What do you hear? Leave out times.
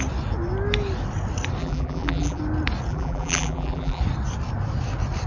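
Sidewalk chalk scratching and rubbing on asphalt, with scattered light clicks as the chalk strokes, over a steady low rumble.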